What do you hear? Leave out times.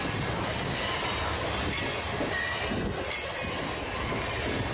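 Loaded covered hopper grain cars of a freight train rolling past, the steel wheels rumbling and clattering steadily over the rails, with high-pitched wheel squeal that comes and goes.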